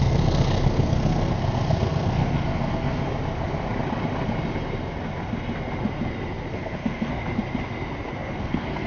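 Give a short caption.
Passenger train cars passing close by at speed, wheels clattering over the rails.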